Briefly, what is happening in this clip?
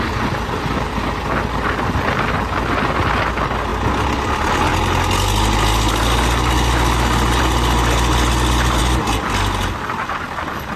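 Wheeled farm tractor's diesel engine running steadily under load as it pulls a plough through the soil.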